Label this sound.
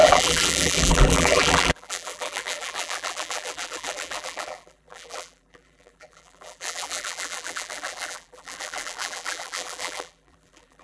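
sandpaper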